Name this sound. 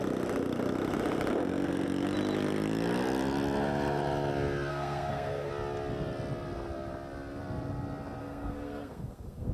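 model airplane engine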